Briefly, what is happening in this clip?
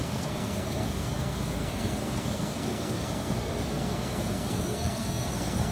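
Intermittent-and-rotary label printing press running: a steady, even mechanical noise from its drive and rollers as the printed web feeds through.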